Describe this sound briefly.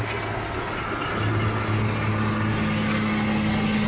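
John Deere four-wheel-drive tractor's diesel engine running steadily under load as it pulls a disc through crop stubble.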